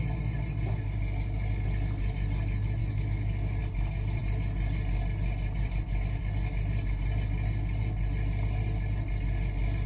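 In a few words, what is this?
truck exhaust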